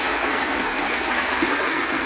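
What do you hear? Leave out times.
Shallow forest stream running over rocks.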